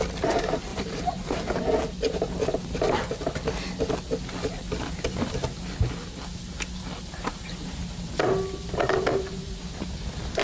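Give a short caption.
Food cooking on an electric contact grill: sizzling and crackling.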